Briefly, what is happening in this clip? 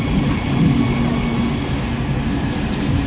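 Siemens Desiro HC electric multiple unit (class 462) coming slowly into a station platform: a steady low rumble of wheels and running gear, with a faint hum.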